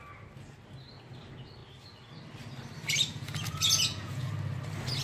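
Small birds chirping outdoors: a few thin gliding calls at first, then louder rapid clusters of chirps starting about three seconds in. A low steady hum runs underneath.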